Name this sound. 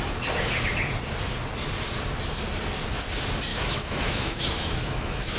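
bird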